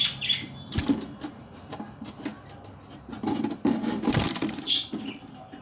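Crested frillback budgerigar giving two short chirps at the start and one more near the end, with bursts of rustling and sharp knocks in between as the bird moves about its plastic-lined enclosure.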